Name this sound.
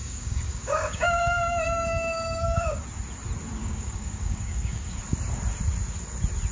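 rooster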